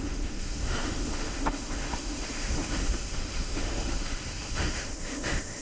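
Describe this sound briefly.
Nukeproof Scout 275 hardtail mountain bike ridden fast down a dirt trail: steady rush of wind and tyre noise with many short knocks and rattles from the bike over bumps.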